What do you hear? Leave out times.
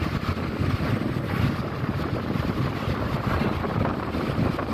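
City bus in motion, heard from inside: a steady noise of the running engine and tyres on a wet road.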